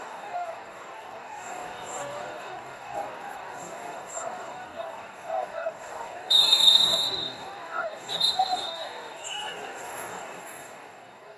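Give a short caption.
Murmur of voices and mat noise.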